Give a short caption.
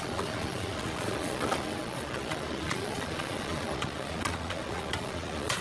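Plastic clicks and snaps as the hard-drive bay cover is fitted onto the underside of a Sony Vaio laptop.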